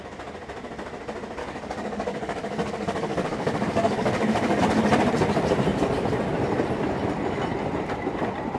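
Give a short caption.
Narrow-gauge steam locomotive.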